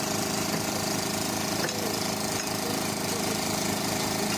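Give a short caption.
An engine running steadily at one constant speed, with a fast, even beat.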